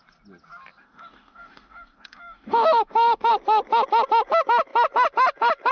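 A Canada goose call is blown in a quick, even run of loud clucking honks, about four a second, starting about two and a half seconds in. It is the calling a hunter uses to bring an approaching flock of geese down to the decoys.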